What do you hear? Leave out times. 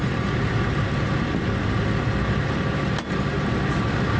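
Heavy diesel engines of the recovery truck and an excavator running steadily during the lift, a continuous machinery drone.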